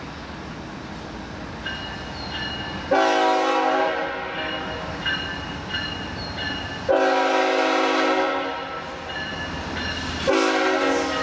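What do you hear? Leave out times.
A freight locomotive's air horn blows the grade-crossing signal: two long blasts, a short one and a final long one. Under it the crossing's warning bells keep ringing.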